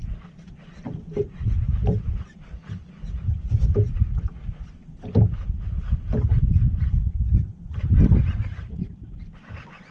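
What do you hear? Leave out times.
Wind buffeting the microphone in irregular gusts and water slapping against the hull of a small open fishing boat.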